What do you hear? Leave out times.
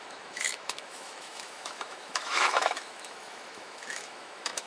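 Scattered clinks, taps and knocks of camp cookware and utensils being handled, with a few short scraping sounds between them.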